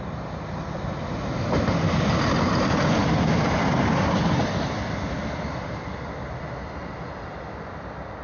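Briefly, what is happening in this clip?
A London Midland passenger multiple-unit train passing close by.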